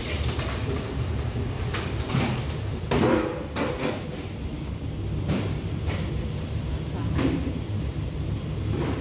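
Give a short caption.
Clatter of stainless steel kitchenware: several sharp knocks and clanks.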